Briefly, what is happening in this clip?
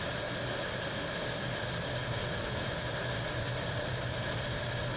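Whitewater of a river standing wave rushing in a steady, unbroken roar.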